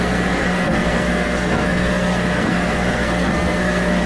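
Bad Robin open-source 3D printer running a print: its stepper motors and cooling fan make a steady hum that shifts slightly in tone every second or so as the print head changes moves, with a few faint ticks.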